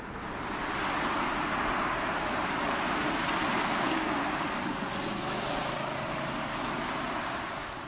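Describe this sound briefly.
Cars passing one after the other.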